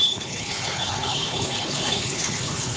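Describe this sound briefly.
Busy street traffic and crowd.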